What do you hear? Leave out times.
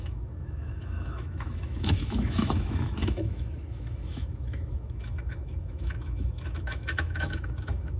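Small clicks and light rattles of instrument-cluster bulb sockets and wiring being handled and twisted into the back of the gauge housing.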